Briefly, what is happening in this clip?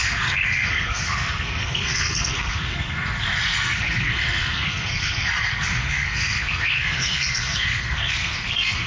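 Birds chirping and calling.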